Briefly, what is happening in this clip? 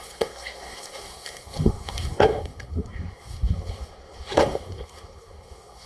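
Wooden cricket bat striking balls off cones.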